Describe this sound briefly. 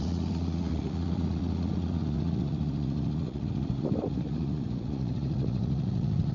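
Engine of a stripped-down International Harvester Scout running steadily at low speed while it tows another Scout on a strap, with wind noise on the microphone.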